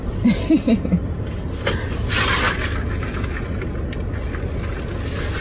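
Steady low road rumble inside a moving car's cabin. A short burst of a woman's laughter comes near the start, and a brief hiss about two seconds in.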